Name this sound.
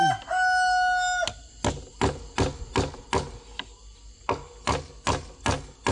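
hammer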